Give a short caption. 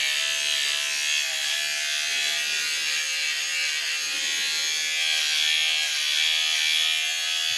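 Electric shaver running with a steady buzz as it is worked over beard stubble on the neck and jaw for touch-ups.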